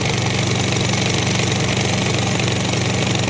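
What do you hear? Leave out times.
Home-built solenoid engine made of metal construction-set parts, running steadily at speed with a fast, even mechanical buzz.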